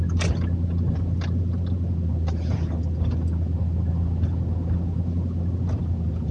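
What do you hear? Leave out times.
Car cabin noise while driving.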